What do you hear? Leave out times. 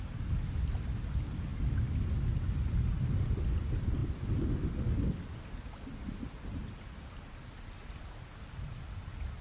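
Steady rain falling.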